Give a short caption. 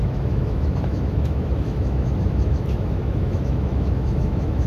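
Outdoor ambience: a steady low rumble with faint, short, high chirps repeating through it.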